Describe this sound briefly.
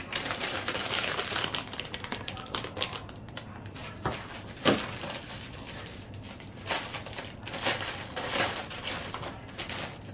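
Clear plastic packaging bags crinkling and rustling in a long run of bursts while they are handled and opened.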